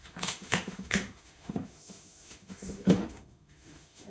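Cardboard shipping box being handled and opened by hand: an irregular run of short rustles, scrapes and knocks, with the loudest knock about three seconds in.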